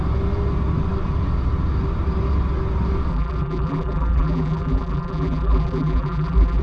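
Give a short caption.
Chenglong concrete mixer truck's diesel engine running under way, heard from inside the cab: a steady low rumble with a few steady tones above it.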